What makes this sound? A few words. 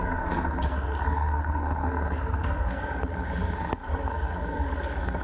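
motorcycle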